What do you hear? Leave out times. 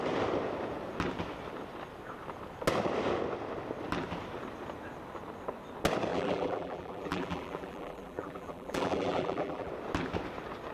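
Miracle Fireworks 'Red, White & Boom' 40-shot aerial cake firing shot after shot.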